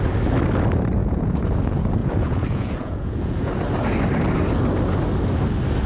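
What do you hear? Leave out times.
Heavy wind buffeting on the microphone of a camera riding on a small motor scooter at road speed, over the steady running of the scooter's engine.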